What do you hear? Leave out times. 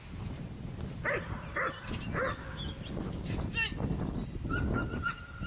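Dog barking: about eight sharp, deep barks in short groups of two and three.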